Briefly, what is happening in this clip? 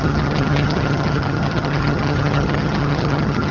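Loud, steady wind buffeting on a motorcycle-mounted microphone at riding speed, over the running of a 2007 Honda Shadow Aero 750's V-twin engine.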